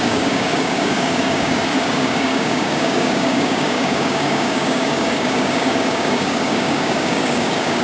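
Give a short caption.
Automatic car wash machine running, a steady rushing noise of its water spray and motors as its gantry with rotating brushes moves along the car.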